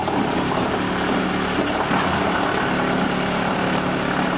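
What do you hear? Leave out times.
Rotexmaster wood chipper running steadily at a constant drone while logs are carried on its infeed conveyor into the chipper.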